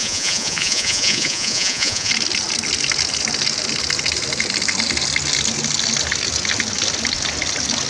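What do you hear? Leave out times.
Water splashing steadily down a small rock waterfall into a pool, a continuous gushing trickle with fine droplet splashes.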